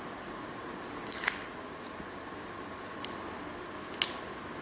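A few light, short clicks and taps from a smartphone being handled and its top power button pressed to switch it on, about one and a half seconds in, around three seconds in, and just after four seconds in, over a steady low hiss.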